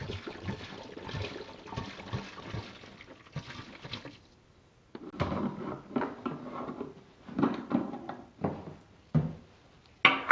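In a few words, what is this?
fuel pouring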